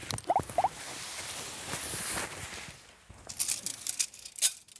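Tent fabric rustling steadily as it is spread and handled, then a run of light clicks and clacks as the sections of shock-corded tent poles are snapped together.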